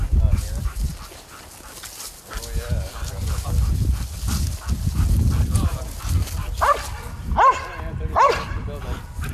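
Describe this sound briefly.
A police working dog barking in bouts of short, sharp barks.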